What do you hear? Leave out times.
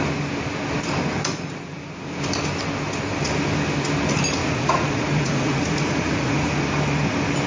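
Automated bellows assembly machine running, a steady hum with small metallic clicks and clacks as parts move along its feed rail.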